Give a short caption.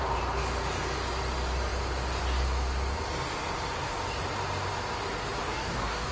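A steady low rumble of background noise.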